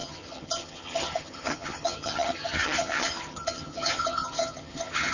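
A reindeer herd milling about and feeding on pellets in snow: a steady run of short clicks and ticks from the animals moving. A small bell rings on and off in the second half.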